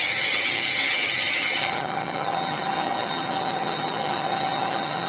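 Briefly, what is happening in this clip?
TOS SUI metal lathe running with a large metal disc turning in the chuck: a steady machining noise with a high-pitched whine.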